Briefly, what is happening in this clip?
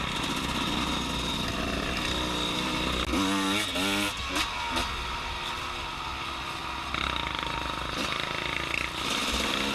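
Two-stroke engine of a 2003 Gas Gas EC 250 enduro motorcycle, heard from the bike, revving up and down as it is ridden hard on a dirt trail.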